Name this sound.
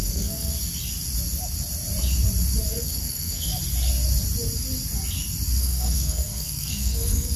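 insects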